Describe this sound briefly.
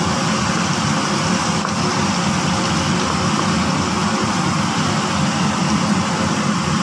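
Steady low hum with an even hiss over it, a constant kitchen running noise beside a pan of chicken cooking in tomato sauce on the stove.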